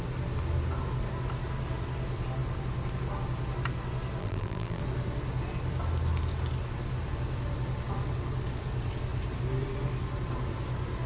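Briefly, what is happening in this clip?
A steady low hum in a workshop, with a few sharp light clicks of small screws and a hand screwdriver working a car radio unit's metal chassis.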